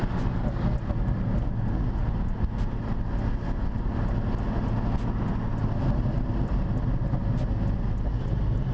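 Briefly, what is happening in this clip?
2006 Dodge Charger's 5.7-litre Hemi V8 heard from inside the cabin while driving on the road.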